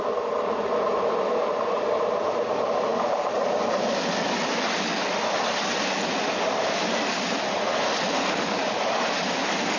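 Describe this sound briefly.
Electric-hauled trains on the Brenner line: one approaches and runs past with a steady rolling rumble that builds.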